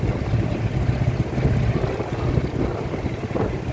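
A vehicle engine running steadily, a continuous low rumble with no change in pitch.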